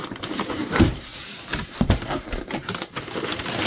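A cardboard box lid being lifted open and the tissue paper inside being handled: irregular crackles and rustles of card and paper, with a couple of dull knocks about one and two seconds in.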